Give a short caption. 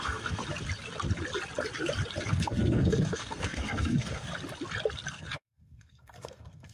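Kayak paddle strokes splashing and trickling water, with gusty wind rumbling on the microphone.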